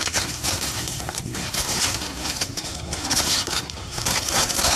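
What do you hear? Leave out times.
Newspaper sheets rustling and crinkling in irregular bursts as they are handled and folded.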